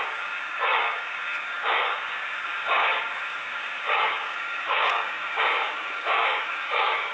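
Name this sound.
model train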